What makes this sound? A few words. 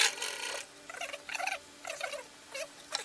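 scroll saw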